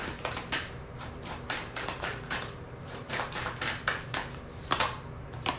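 A tarot deck being shuffled by hand: a run of light, sharp card clicks and flicks, a few each second.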